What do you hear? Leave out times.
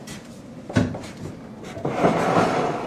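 Black felt-tip marker writing on paper on a clipboard: faint scratchy strokes and small taps.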